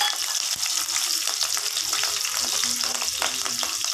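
Garlic cloves and long green chillies frying in hot oil in a kadhai: a steady sizzle with many small crackles and pops.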